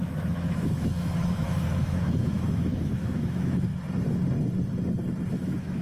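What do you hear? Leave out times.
Kubota DC-105X rice combine harvester working under load, cutting and threshing as it drives: its diesel engine and machinery give a steady low drone.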